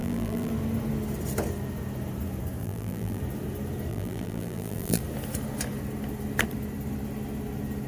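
A car engine idling in the background: a steady hum whose pitch steps down slightly about a second in. A few short, sharp clicks sound over it.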